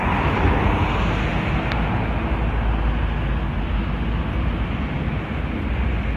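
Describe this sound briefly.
Steady road-traffic noise.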